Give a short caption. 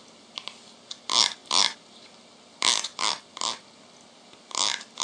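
Plastic comb's teeth strummed in short rasps, seven in all, in quick groups of two, three and two.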